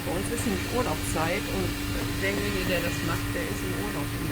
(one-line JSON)
{"title": "refrath, siebenmorgen, schuster", "description": "beim schuster, morgens - kundengespräch und arbeitsgeräusche von maschinen\nsoundmap nrw:\nsocial ambiences/ listen to the people - in & outdoor nearfield recording", "latitude": "50.96", "longitude": "7.11", "altitude": "76", "timezone": "GMT+1"}